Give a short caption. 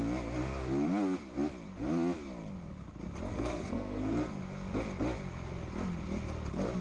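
Enduro dirt bike engine heard close up from on the bike as it is ridden hard, revving up and dropping back again and again as the throttle opens and closes through gear changes. Occasional knocks and clatter from the bike over rough ground.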